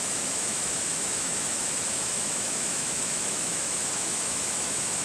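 Steady rush of falling and flowing water from Niagara Falls and the river below it: an even, unbroken noise.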